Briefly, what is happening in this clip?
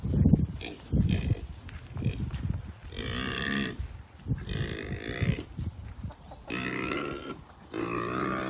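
A pig grunting, broken by several longer squealing calls.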